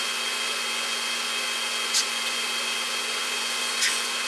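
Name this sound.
room tone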